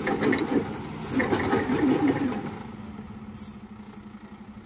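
Diesel engine of a weed-overgrown semi-truck tractor unit starting up after sitting unused: rough, uneven firing for about two and a half seconds, then settling into a steady, pulsing idle.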